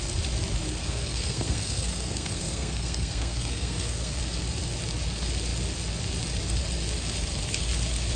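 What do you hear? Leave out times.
Steady sizzling hiss with a few faint crackles over a low rumble, burgers cooking over an open campfire.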